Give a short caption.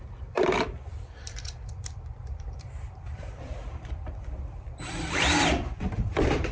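Cordless drill driving screws into a 6x6 pressure-treated timber sill.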